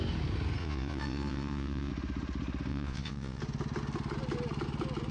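Motocross bike engine running at steady revs, dropping to a lower, steady pitch about two and a half seconds in.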